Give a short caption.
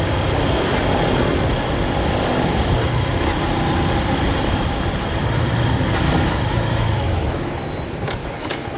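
Honda CB223S's 223 cc single-cylinder, air-cooled four-stroke engine running while the bike is ridden.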